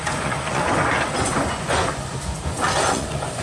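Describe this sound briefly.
Kobelco hydraulic excavator's diesel engine running steadily.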